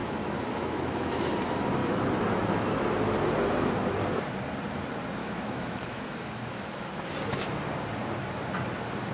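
Steady mechanical rumble with a low hum, swelling for a couple of seconds and then easing off about four seconds in. A couple of light knocks come near the end.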